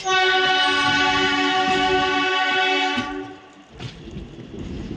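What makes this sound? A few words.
train horn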